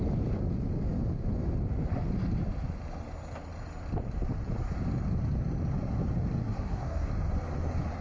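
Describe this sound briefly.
Heavy diesel engine of a Hitachi Zaxis 670H hydraulic excavator running steadily under load as it swings and digs.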